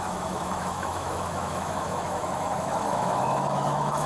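Motor vehicle engine idling with a steady low hum, over street traffic noise; it gets louder about three and a half seconds in.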